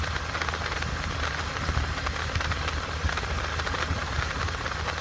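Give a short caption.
Motorcycle engine running steadily while riding at speed, with wind and road noise rushing over the handlebar-mounted microphone.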